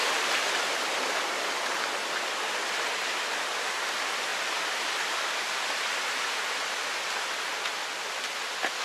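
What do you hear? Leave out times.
Waterfall: a steady rush of falling water.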